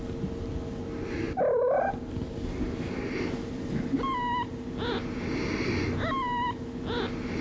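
Week-old kitten mewing: one louder, lower, wavering cry about two seconds in, then two short, thin, high-pitched mews.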